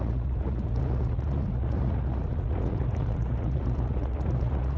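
Strong wind buffeting the camera microphone, a steady heavy rumble, with light ticks of raindrops striking the camera.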